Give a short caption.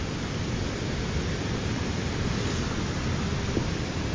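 Steady, even hiss of outdoor background noise with no distinct events in it.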